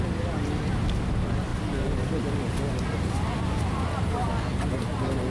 中澳海灘, Hsiao Liouciou Island - In the beach
In the beach
Zoom H2n MS +XY